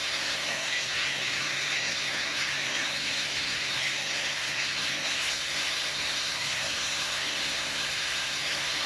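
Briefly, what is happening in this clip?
Large sawmill band saw running and ripping teak logs: a constant whirring hiss from the blade cutting wood over a steady low hum from the drive.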